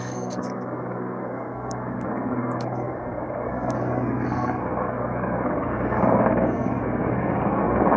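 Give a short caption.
Helicopter flying at a distance, its rotor and engine drone growing steadily louder as it approaches.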